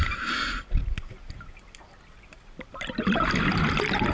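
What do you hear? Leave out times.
Scuba diver breathing underwater through a regulator.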